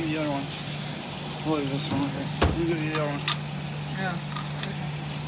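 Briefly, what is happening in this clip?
Steady low electrical hum, with sharp plastic clicks and knocks as a front-loading washer's detergent dispenser drawer and a bottle cap are handled.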